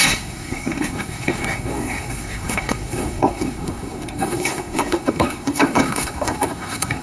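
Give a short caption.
Plastic clicks, taps and scrapes from handling a cable at the ports on the back of a monitor.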